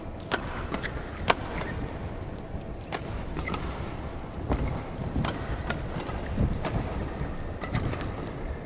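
Badminton doubles rally: sharp cracks of rackets striking the shuttlecock every second or so, the loudest about one and a half seconds in, over a low steady arena crowd murmur.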